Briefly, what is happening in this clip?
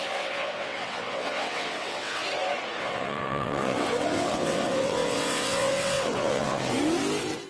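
Drift cars' engines revving, their pitch rising and falling, with tyres squealing as the cars slide.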